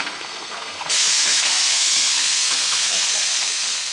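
Miniature steam locomotive blowing off steam: a loud, steady hiss that starts suddenly about a second in and holds.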